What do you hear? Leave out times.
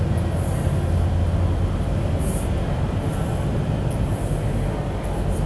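Chalk scratching on a blackboard in short, intermittent strokes, over a steady low rumble.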